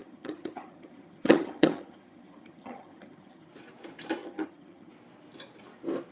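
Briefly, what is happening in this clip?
Small screwdriver and screws working on a laptop's motherboard and plastic base.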